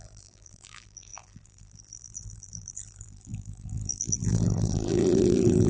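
A motor vehicle's engine approaching: a steady low hum that grows louder over the last two seconds, after a quieter stretch with a few light clicks.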